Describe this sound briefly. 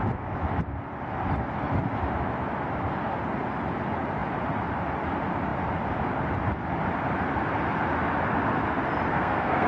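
Class 399 tram-train running toward and past on its track.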